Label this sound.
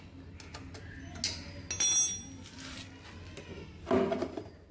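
spanner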